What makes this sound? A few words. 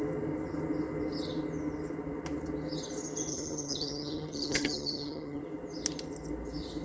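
parrot bathing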